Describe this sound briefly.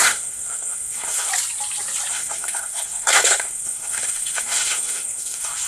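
Water splashing and sloshing as steel dishes are washed in a cement water tank, in several separate splashes and clatters.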